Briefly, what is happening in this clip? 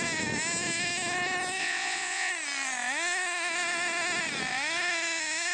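Small two-stroke nitro glow engine of a radio-controlled buggy running at high revs.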